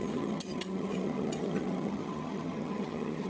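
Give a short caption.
Cooking on a steel flat-top griddle.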